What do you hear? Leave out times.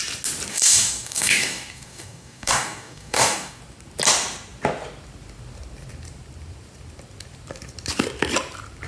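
Glossy slime squeezed and pressed between hands, giving irregular wet crackles, pops and squelches.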